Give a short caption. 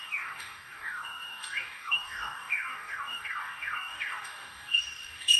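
Bell miners (bellbirds) giving their incessant ringing, bell-like 'tink' calls. Many overlapping notes on a high, steady pitch combine into a windchime-like chorus.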